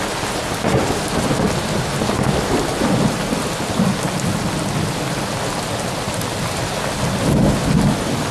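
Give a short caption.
Heavy rain falling steadily during a thunderstorm, broken by several sudden loud thunderclaps.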